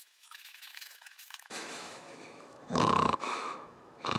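A man fakes snoring twice, with two loud, coarse snores about two and a half seconds in and near the end. Before them, the packed down jacket's fabric rustles faintly as he handles it.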